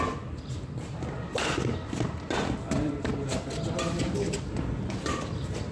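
Badminton rackets striking a shuttlecock back and forth in a rally: sharp hits roughly a second apart, the loudest about one and a half seconds in.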